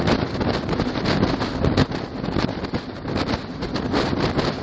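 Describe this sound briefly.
Wind buffeting the microphone in uneven gusts on top of a truck being hauled at highway speed, with the rumble of the moving rig underneath.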